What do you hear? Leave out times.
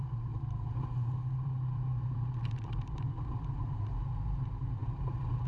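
ATV engine running steadily while riding a rough dirt trail, heard from on the machine.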